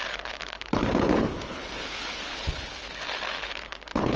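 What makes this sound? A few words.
fireworks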